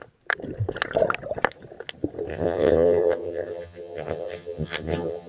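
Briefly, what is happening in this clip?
Seawater gurgling and sloshing, muffled, with many small clicks and knocks scattered through it.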